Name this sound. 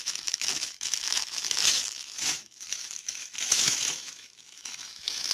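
plastic wrap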